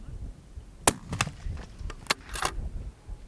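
One sharp crack about a second in, then about six quicker metallic clicks: a fullbore target rifle being fired and its bolt worked. A low wind rumble on the microphone runs under it.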